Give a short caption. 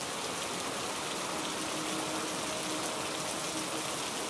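Steady heavy rain falling, a dense even hiss. Faint long-held low notes come and go underneath it.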